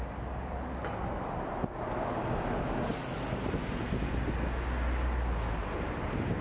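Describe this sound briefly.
Tatra T3 trams running along a tram street amid car traffic.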